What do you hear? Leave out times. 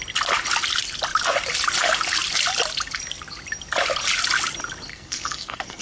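River water splashed and poured by hand over a bamboo basket of freshwater snails to wash them.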